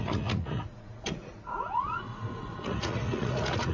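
Videocassette recorder mechanism sounds: scattered clicks and clunks over a low hum, with a short rising motor whine about two seconds in.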